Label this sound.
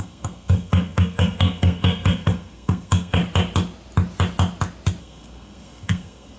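watch link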